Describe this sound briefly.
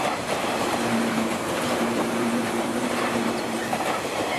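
Eight-car JNR 117 series electric train passing at speed, wheels clacking over rail joints under a steady low hum.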